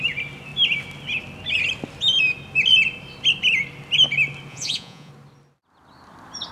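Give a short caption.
Field recording of songbirds singing: repeated chirped phrases and fast high trills.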